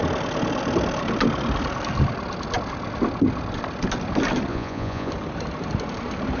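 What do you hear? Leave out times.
Boat motor running at a steady low trolling idle under the wash of river water, with a few sharp clicks and knocks.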